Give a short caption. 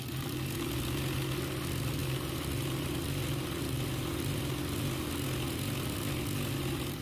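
RANEW 130 zigzag sewing machine running for free-motion embroidery, stitching in spells.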